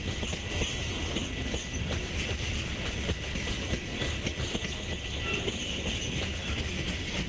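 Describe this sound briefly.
Freight train of covered hopper cars rolling past, heard through a trackside webcam's microphone: a steady rumble and rattle of wheels on the rails with a faint steady high whine.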